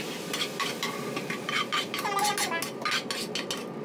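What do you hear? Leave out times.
Bean sprouts and greens sizzling in a non-stick frying pan as a plastic spatula stirs them, the sizzle dying down.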